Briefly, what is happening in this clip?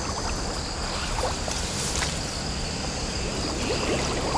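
Steady high-pitched chirring of insects such as crickets or grasshoppers, holding an unchanging pitch throughout, over a faint low hum with a few scattered clicks.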